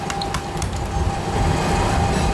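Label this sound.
sausage pricker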